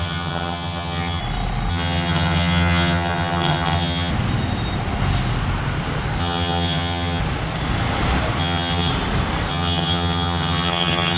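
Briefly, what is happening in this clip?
Quick clusters of light knocks on a car's side window glass, heard from inside the car over a low traffic rumble.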